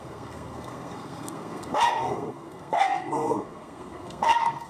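A dog barking three times, at about two, three and four and a half seconds in, each bark sliding down in pitch.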